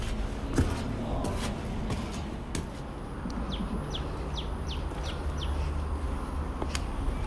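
A bird calling a run of short, sharply falling notes, about three a second, starting about three seconds in, over a low steady rumble with a few scattered clicks.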